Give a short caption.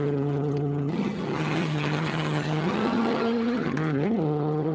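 Rally cars driven hard through gravel corners: engines run near full throttle, their pitch stepping up and down with gear changes, over the rush of tyres spraying gravel.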